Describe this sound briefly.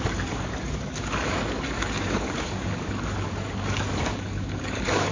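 Gusty wind buffeting the microphone while a large plastic tarp rustles and crackles as it is folded and flaps, over a steady low hum.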